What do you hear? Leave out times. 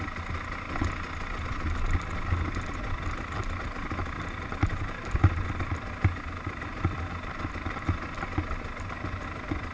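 Dirt bike engine running at low revs on a slow woods trail ride.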